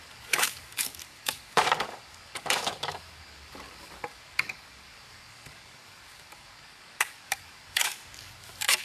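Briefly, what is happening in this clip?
Irregular series of sharp knocks and strikes, some single and some in quick clusters of two or three.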